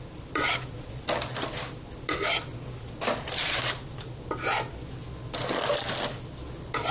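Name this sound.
spatula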